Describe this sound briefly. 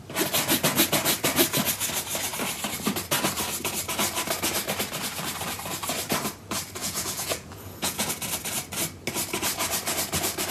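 Horsehair shoe brush swept rapidly back and forth over leather boots, a dry, bristly rubbing in fast strokes. The strokes come in runs broken by several short pauses.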